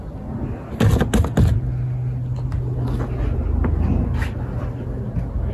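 A quick cluster of sharp clicks about a second in, followed by fainter scattered ticks over a low steady hum.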